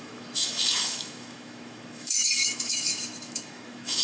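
Gritty, pumice-heavy potting mix being scooped by hand and dropped into a terracotta pot, the small stones rattling and clinking in three short bursts about a second and a half apart.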